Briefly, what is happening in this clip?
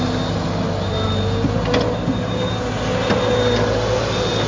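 Volvo MC-series skid steer loader's diesel engine running as the machine drives.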